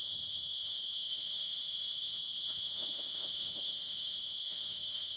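Loud, steady chorus of forest insects: a shrill drone that holds unbroken at one level.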